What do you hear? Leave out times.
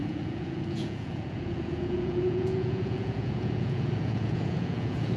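City bus running: steady engine and road noise.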